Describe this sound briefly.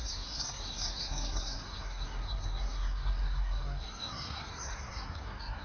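Garden songbirds chirping and singing in short high phrases, over a thin, high, rapidly pulsed note held for long stretches.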